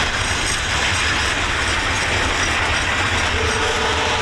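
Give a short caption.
Double-stack intermodal freight train of container well cars rolling past: a steady low rumble with the clatter of steel wheels over rail joints.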